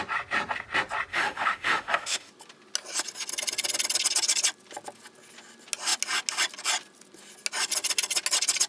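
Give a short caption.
Small curved-sole violin maker's plane shaving a laminated cedar canoe paddle blade.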